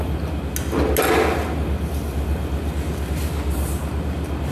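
A plastic fork set down with a short clatter against a plate about a second in, over a steady low hum.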